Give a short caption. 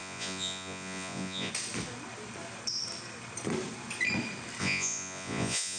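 Steel longswords clashing in sparring: a series of sharp clanks, several with short high metallic rings, mixed with thuds of footwork on a wooden floor.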